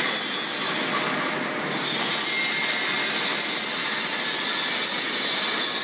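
BOPP tape coating machine running: a steady mechanical rushing hiss of its rollers and drive, with clear film feeding over the rollers.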